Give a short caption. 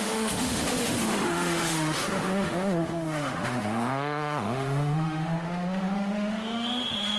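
Rally cars driven flat out on a tarmac stage, among them a Ford Fiesta rally car. The engine note climbs and drops again and again through gear changes.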